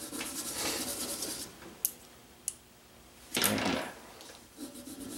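Marker tip rubbing and scratching across drawing paper in rapid colouring strokes, with two sharp clicks around the middle and a short louder burst a little after halfway.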